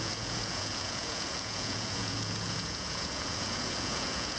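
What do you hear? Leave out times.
Steady city road traffic: a constant wash of tyre and engine noise, with the low hum of vehicle engines rising and falling as cars pass.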